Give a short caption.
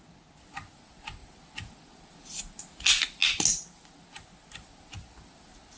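Scattered clicks and light taps of plastic makeup tubes and caps being opened and handled, with brushes and applicators touching glass baking dishes.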